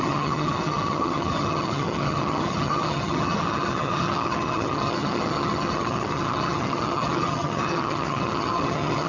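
Sur-Ron X electric dirt bike riding over grass and dirt: the steady whine of its electric motor and drive, over tyre rumble and small bumps from the rough ground, swelling slightly about seven and a half seconds in.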